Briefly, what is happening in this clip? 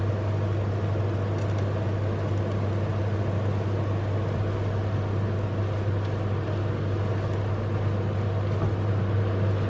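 Mince and chopped vegetables cooking in a cast iron casserole pot and being stirred with a wooden spoon, over a steady low hum.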